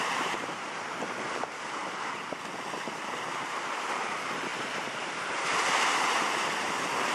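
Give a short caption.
Small waves breaking and washing up onto a sandy beach.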